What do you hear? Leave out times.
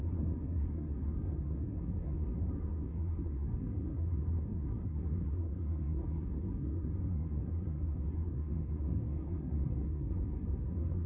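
Steady cabin noise of an Airbus A320 climbing after take-off, heard from a window seat over the wing: a deep, unbroken rumble of turbofan engines and airflow, with several steady tones from the engines running above it.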